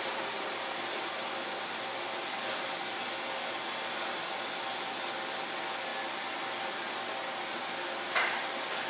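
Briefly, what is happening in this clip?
Spindle of a DMG Mori Seiki DMU 50 five-axis machining center running steadily at 3,800 RPM, a continuous machine whir with hiss.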